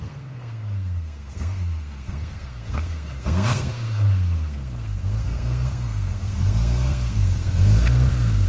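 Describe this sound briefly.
Small hatchback slalom race car's engine revving hard, its pitch rising and falling over and over as it accelerates and brakes between the cones.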